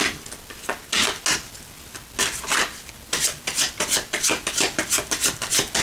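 A Rider-Waite tarot deck shuffled by hand: a quick, irregular run of soft card slaps and flicks that stops shortly before the end.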